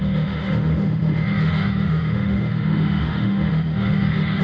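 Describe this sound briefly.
Loud, distorted low drone of a bass-guitar soundtrack.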